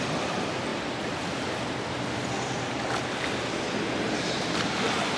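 Steady rushing water noise of a swimming pool as a swimmer kicks through it, with a few faint clicks.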